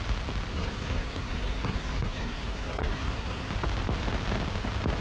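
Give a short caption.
Steady hiss of an early-1930s optical film soundtrack.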